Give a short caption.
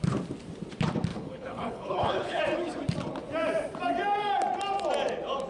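Men's voices calling out to one another during a football game on artificial turf, with several sharp thuds of the ball being kicked.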